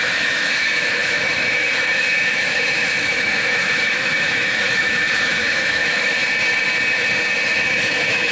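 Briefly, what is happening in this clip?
F-4F Phantom's twin J79 turbojets running on the ground just after a cartridge start.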